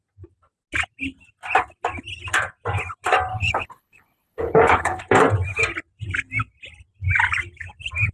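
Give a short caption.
Young Muscovy ducks calling: short, high chirping peeps scattered irregularly.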